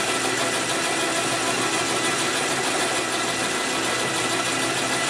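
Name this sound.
lathe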